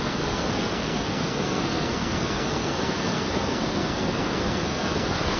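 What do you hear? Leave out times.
Waterfall rushing.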